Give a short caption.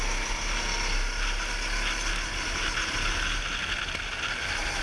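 Go-kart engine running at speed under the driver, its pitch rising and falling again and again as the kart accelerates and slows through the laps.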